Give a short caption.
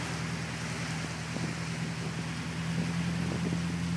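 Ford F-250's 5.4-litre V8 running steadily, heard from inside the cab while the truck drives through floodwater.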